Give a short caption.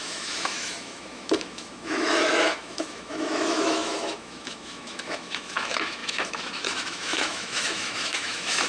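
A sheet of paper being folded by hand on a hard tabletop: rustling and rubbing as the folds are smoothed and creased, with many short sharp ticks.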